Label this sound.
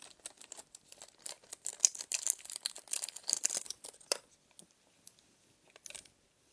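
packaging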